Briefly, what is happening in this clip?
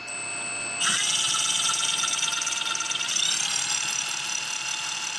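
Cordless Milwaukee drill boring holes through a kayak's plastic hull.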